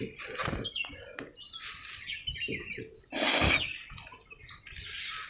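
Birds chirping in short, thin whistles, with a brief loud rustle of paper about three and a half seconds in.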